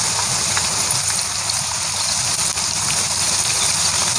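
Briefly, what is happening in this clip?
Waffle-cut potato chips deep-frying in hot oil in an iron kadai: a steady, even sizzling and bubbling.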